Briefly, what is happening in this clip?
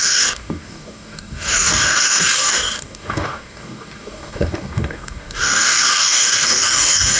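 Spinning reel's drag slipping as a hooked fish pulls line against the bent rod.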